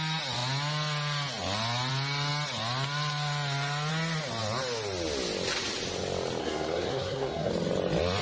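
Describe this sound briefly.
Two-stroke chainsaw cutting through a teak log at high revs.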